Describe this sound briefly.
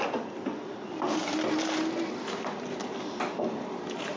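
Irregular knocks, clicks and plastic clatter as a refrigerator ice maker's mounting nuts are loosened and the ice maker assembly is worked free and lifted out of the freezer.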